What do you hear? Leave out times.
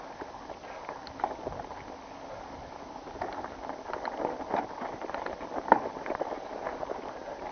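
Mountain bike rolling over a rough trail, with a steady crunch of tyres and many small irregular clicks and rattles.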